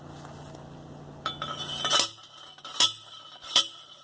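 Hand-held post driver pounding a steel T-post into the ground: five ringing metal-on-metal clanks, starting about one and a half seconds in, roughly one every three-quarters of a second.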